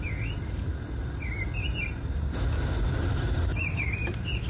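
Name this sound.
bird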